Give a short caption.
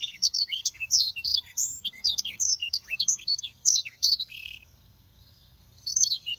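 Black-throated canary singing.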